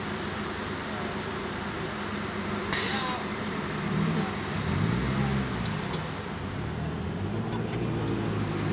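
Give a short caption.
Cars idling and creeping along at walking pace, under the steady chatter of a crowd.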